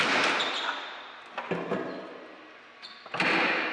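Grey rockwork shifting and knocking in a bin on a wheeled dolly: three loud clattering thuds about a second and a half apart, each trailing off.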